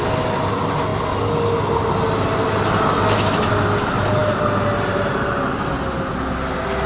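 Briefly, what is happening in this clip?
High-speed trains rushing past one after another, each pass carrying a whine that falls slowly in pitch. A low, even pulsing runs underneath.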